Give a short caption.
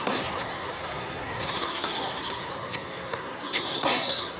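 A tennis rally.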